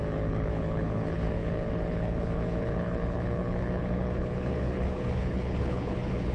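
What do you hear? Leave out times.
Yamaha MT-07's 689 cc parallel-twin engine pulling in fifth gear at highway speed.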